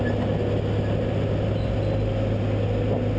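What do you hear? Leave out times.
Excavator engine running steadily under load while it digs, with a high steady whine over the engine note; the note shifts a couple of times.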